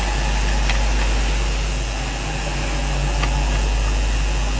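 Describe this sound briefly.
Steady low hum with hiss, slowly swelling and easing, the background noise of an old live recording through a public-address system, with a couple of faint clicks.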